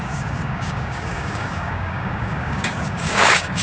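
Ford 351 Windsor V8 idling steadily with a low hum. About three and a half seconds in, a brief rushing noise on the microphone.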